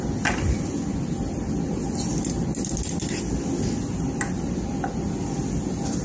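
Light clinks and taps from a glass test tube and a metal spatula being handled as powder is put into the tube. The loudest is a quick cluster of sharp clicks about two and a half to three and a half seconds in, with a few fainter taps around it.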